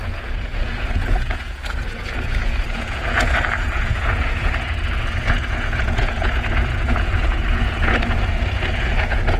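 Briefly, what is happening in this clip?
Drop-bar monstercross bike riding a rocky trail: tyres crunching over gravel and rock, with frequent sharp knocks and clatters from the bike over a steady low rumble.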